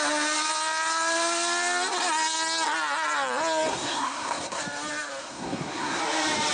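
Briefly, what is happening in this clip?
Small hatchback race car's engine revving hard, its pitch climbing and falling back again and again as the driver accelerates, shifts and brakes through a cone slalom.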